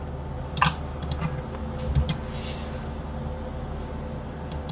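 Scattered computer mouse and keyboard clicks, single and in quick groups of two or three, over a faint steady hum.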